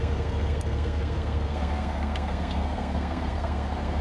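Large diesel engine of a Class A motorhome idling steadily with a deep rumble. A hum in its sound steps up in pitch about one and a half seconds in. A few light clicks come in over it.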